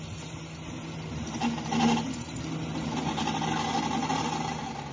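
Workshop machine running steadily with a constant low hum, swelling briefly about two seconds in.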